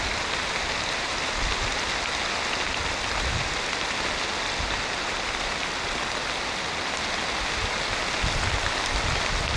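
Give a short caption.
Steady rain falling in a thunderstorm, an even hiss throughout, with a few brief low rumbles rising under it.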